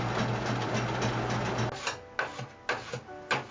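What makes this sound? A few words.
machine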